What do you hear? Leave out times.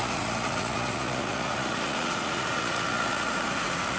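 John Deere 5425 tractor's 4.5-litre four-cylinder turbo diesel running steadily at idle.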